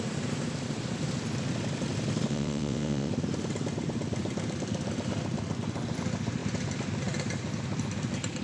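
Small motorcycle engine idling close by, a steady fast even pulsing that runs without a break.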